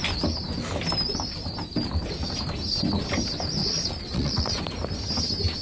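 Homing pigeons in a loft cooing and shuffling, with scattered clicks and a few wing flaps, over a steady, wavering high-pitched whine.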